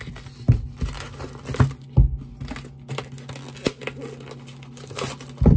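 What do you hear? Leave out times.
Scattered knocks and rustles of lemons being handled in their trays.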